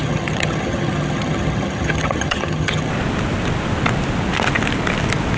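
Plastic electric-fence insulators being snapped onto a steel T-post: scattered sharp clicks, with two louder snaps about two seconds apart near the middle.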